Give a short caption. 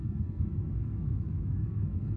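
Steady low rumble of cabin noise inside a Boeing 777-300ER on final approach with flaps extended: its GE90 engines and the airflow, heard from a window seat beside the wing. Faint steady tones sit above the rumble.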